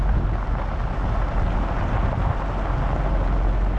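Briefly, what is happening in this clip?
Wind on the microphone outdoors: a steady rushing noise over a deep low rumble.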